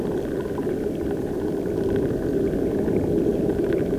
Periwinkles and other creatures making delicate, quiet sounds in this rockpool, the roar of the ocean can be heard in the background. About 90 seconds in you hear a helicopter fly over. Not even the creatures in the rock pool are immune to the dense air traffic of the Royal National Park.
Two JrF hydrophones (d-series) into a Tascam DR-680.
24 September, 17:00